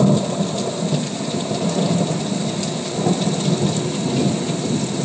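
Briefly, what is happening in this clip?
Heavy rain falling steadily during a thunderstorm, with a long roll of thunder.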